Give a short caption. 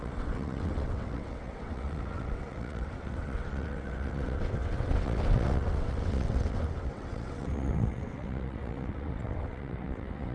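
City street ambience.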